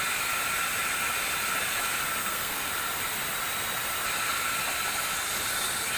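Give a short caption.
Band sawmill running and cutting mango wood: a loud, steady high hiss with a constant whine in it, its tone shifting a few times as boards are fed through the blade.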